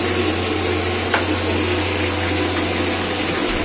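A steady machine hum with an even hiss over it, and a single click just over a second in.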